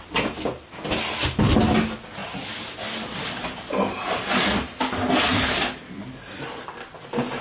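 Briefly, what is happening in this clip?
Cardboard shipping box being opened by hand: flaps scraping and rubbing in irregular strokes.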